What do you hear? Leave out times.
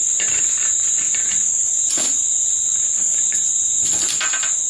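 Steady high-pitched insect chorus, chirring without a break, with scattered short clicks and knocks on top.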